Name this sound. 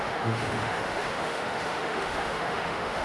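river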